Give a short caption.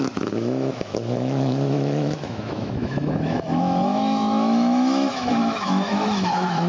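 Rally cars, Opel saloons and a BMW E30, driven hard in turn. The engines rev up and fall away again and again through gear changes and lifts, with tyres skidding and squealing through the slides.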